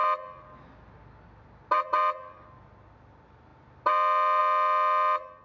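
PIAA Sports Horn, a dual-tone electric car horn pitched at 500 and 600 Hz, fitted to a Toyota GR Yaris, sounding one short beep, then two quick beeps about one and a half seconds in, then a long blast of over a second near the end.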